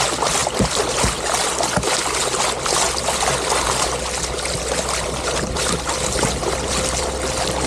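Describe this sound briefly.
Lake water splashing and trickling against a moving kayak, with many small splashes over a steady low hum.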